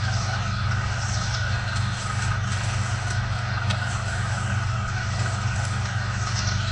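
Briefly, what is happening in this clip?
A steady motor hum at an even pitch, with a few faint high chirps over it.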